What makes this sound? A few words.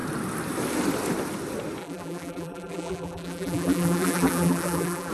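waves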